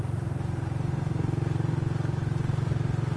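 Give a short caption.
A small motorcycle engine running steadily on the move.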